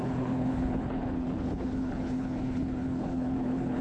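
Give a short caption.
Sea-Doo personal watercraft engine running steadily under way, holding an even pitch throughout.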